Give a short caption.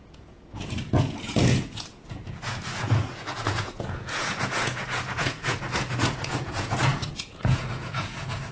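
White plastic spatula rubbed back and forth over the protective film of a diamond-painting canvas to smooth it flat.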